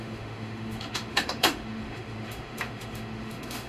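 Scattered light clicks and taps of a small screw and screwdriver being worked into a foam RC airplane's fuselage: a quick cluster of clicks between one and two seconds in, then a few single ones, over a steady low hum.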